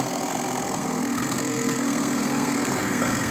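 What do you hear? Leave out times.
Two-stroke gas chainsaw running at high throttle while cutting a tree limb. Its engine note holds steady for long stretches, shifting as it works through the wood.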